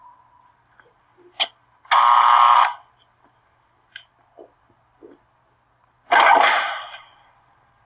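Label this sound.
door hatch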